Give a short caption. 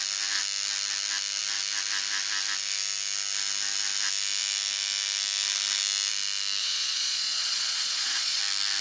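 Handheld electric engraving pen buzzing steadily as its point scratches into polished black granite.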